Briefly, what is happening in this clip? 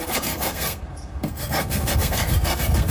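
Hand saw cutting through a long plastered quoin section with steady back-and-forth rasping strokes, in several runs broken by brief pauses.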